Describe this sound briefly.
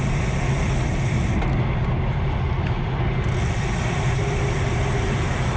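Steady rush of wind and tyre roar from a road bicycle descending fast.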